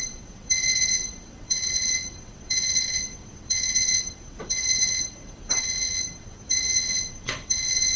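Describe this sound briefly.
Alarm clock going off.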